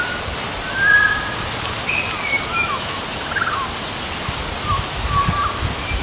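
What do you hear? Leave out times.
Birds singing in short whistled notes, some sliding down in pitch, over a steady outdoor hiss.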